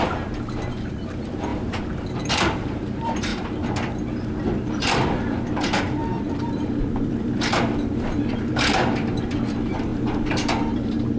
Marina, Red Bridge State Recreation Area, Amboy, IN, USA - Boats knocking against a pier, Red Bridge State Recreation Area
Boats knocking against a pier, Red Bridge State Recreation Area. Recorded using a Zoom H1n recorder. Part of an Indiana Arts in the Parks Soundscape workshop sponsored by the Indiana Arts Commission and the Indiana Department of Natural Resources.